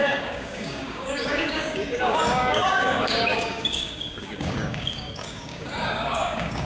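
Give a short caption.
Futsal game in a gymnasium: players and spectators calling out in voices too indistinct to make out words, with occasional sharp thuds of the ball being kicked and hitting the hardwood floor.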